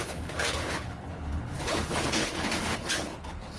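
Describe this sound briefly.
Inflated latex 260 twisting balloons rubbing against each other and against the hands, squeaking and rustling in irregular spurts as the balloon figure is handled and adjusted.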